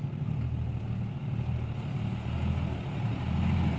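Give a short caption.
Six-wheel dump truck's diesel engine running under load as the truck creeps forward with its bed tipped, spreading a load of soil.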